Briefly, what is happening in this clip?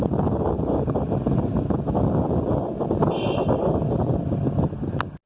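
Steady rush of wind and road noise in a moving car.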